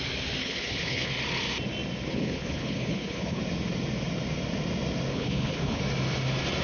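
Steady noise of traffic moving through a flooded road. A truck's engine hum grows loud near the end as it passes close by.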